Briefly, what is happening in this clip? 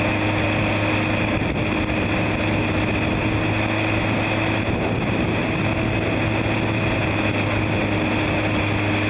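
Wind buffeting the microphone over a motorboat engine running at a steady speed.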